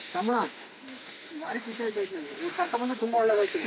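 Speech: voices talking at a moderate level over a steady background hiss.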